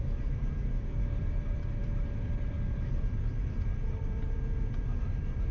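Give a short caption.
Claas Lexion 8800TT combine harvester running under load while cutting barley, heard from inside the cab as a loud, steady low rumble.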